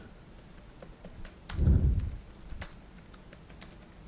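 Typing on a computer keyboard: irregular key clicks as a command is typed, with one short low sound about two seconds in.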